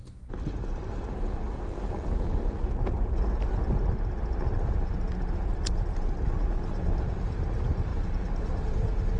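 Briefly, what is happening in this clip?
Wind buffeting the microphone and wide road tyres rolling over fresh snow as an electric cruiser bike rides along.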